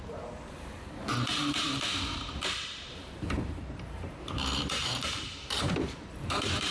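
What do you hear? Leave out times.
Malone Telos load-assist arms clicking onto their catches as a kayak is eased up them one side at a time.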